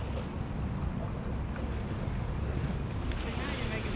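Wind buffeting the microphone over water lapping against shoreline rocks; from about three seconds in, the water grows louder as a wave washes in over the rocks.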